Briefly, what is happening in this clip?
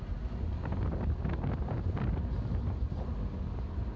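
A BMW M2 Competition at speed: steady low wind and road rumble, with the twin-turbo straight-six's note faintly rising through the revs several times.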